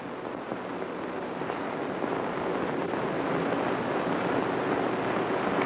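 A steady rushing noise, like moving air, slowly growing louder.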